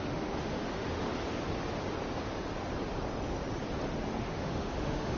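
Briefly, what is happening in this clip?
Stormy sea ambience: a steady rush of wind, rain and waves, swelling slightly now and then.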